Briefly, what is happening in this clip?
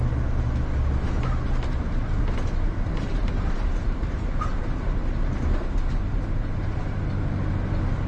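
City bus under way: a steady low engine drone whose pitch shifts now and then with speed, with scattered small clicks and rattles.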